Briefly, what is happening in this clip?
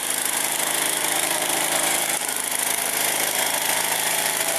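Fire truck engine running steadily to drive its water pump: a loud, even mechanical noise with a strong hiss. Faint voices of onlookers are underneath.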